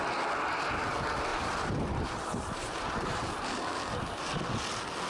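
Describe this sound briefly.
An aircraft engine passing overhead.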